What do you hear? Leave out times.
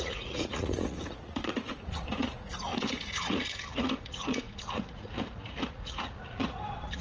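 Ice being chewed up close: a dense run of quick, irregular crunches and cracks as the ice breaks between the teeth.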